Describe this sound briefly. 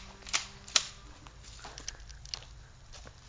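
Footsteps through a pine wood, dry twigs and branches snapping underfoot.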